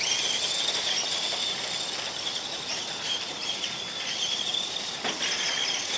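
Battery-powered Grave Digger Trax RC toy truck driving on its tracks across gravel: a steady, wavering high electric-motor whine over a grinding hiss, starting suddenly just after the start.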